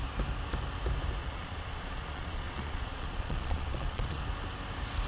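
Typing on a computer keyboard: a dozen or so irregular key clicks over a steady low background hiss, with a brief swish near the end.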